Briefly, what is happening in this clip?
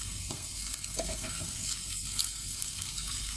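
Chopped chicken and onion frying with a steady sizzle in a nonstick frying pan while a wooden spatula stirs it.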